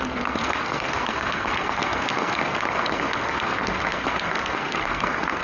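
Audience applauding: dense, steady clapping from many hands, with single sharp claps standing out.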